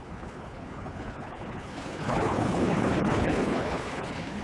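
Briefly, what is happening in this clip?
Small waves washing onto a sandy beach in a steady rush of surf.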